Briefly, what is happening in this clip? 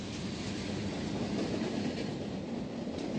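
Freight cars of a Norfolk Southern train rolling past at close range: a loud, steady rumble of steel wheels on the rails, with clickety-clack as the wheels cross the rail joints.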